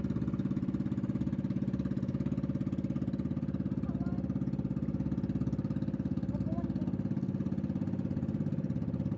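Engine of a small motorized outrigger boat running at a steady speed with the boat under way, a constant low, evenly pulsing drone.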